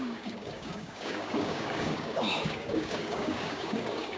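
Wind buffeting the microphone over a steady wash of sea water moving against a small boat's hull.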